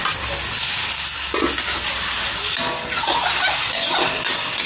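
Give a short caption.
Pork, onion and tomato sizzling in a pan with a little stock, while a utensil stirs and scrapes the pan with scattered clicks and knocks, a few of them ringing briefly.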